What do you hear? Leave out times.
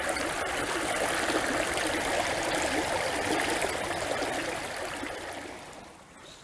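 Shallow creek water running over rocks in a small riffle.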